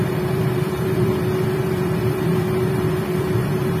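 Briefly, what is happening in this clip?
Induction cooktop running with a steady hum and a constant tone, most likely its cooling fan, over chicken cooking in a covered pan.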